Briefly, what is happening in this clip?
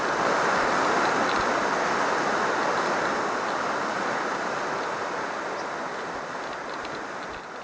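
Fast river rapids rushing steadily.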